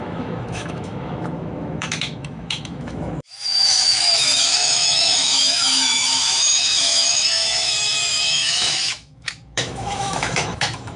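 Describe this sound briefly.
Handheld trim router running and cutting along a straightedge across a plywood panel, its high whine dipping and rising as the bit takes the load.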